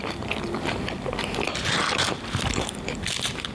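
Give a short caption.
Close-miked chewing of a mouthful of fries in melted cheese sauce.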